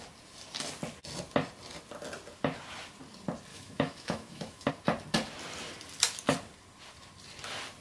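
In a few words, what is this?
knife cutting pastry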